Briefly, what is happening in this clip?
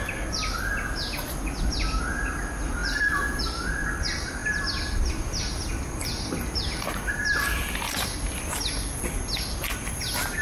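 Birds calling with short, repeated chirps.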